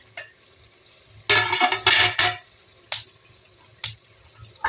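Metal clattering against a large aluminium cooking pot: a loud scraping clatter about one and a half seconds in, then three sharp knocks roughly a second apart.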